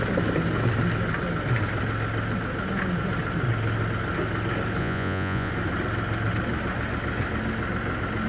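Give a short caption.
John Deere utility tractor's diesel engine running steadily as its front loader works a bucket of dirt over a raised bed.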